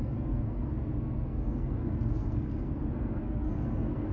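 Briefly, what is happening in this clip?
Steady low rumble of road and wind noise from a moving car, heard from inside the cabin.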